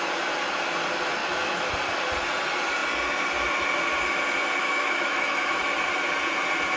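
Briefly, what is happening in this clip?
Small handheld butane torch hissing steadily as it shrinks heat-shrink tubing over a wire splice.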